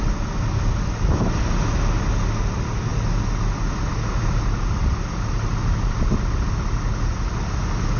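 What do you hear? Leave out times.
A docked water ferry's engine idling with a steady low hum.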